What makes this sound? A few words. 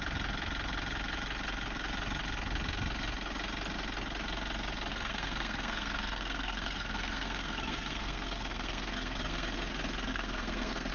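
jeep engine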